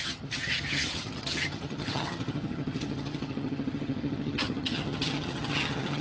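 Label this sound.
engine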